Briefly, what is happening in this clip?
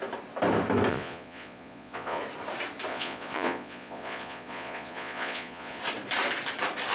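Cardboard box being opened and handled: the lid scraping as it slides off and is set down, with several knocks.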